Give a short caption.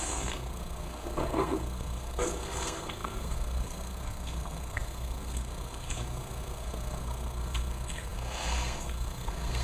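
Mouth sounds of wine tasting: several short sips and slurps of wine.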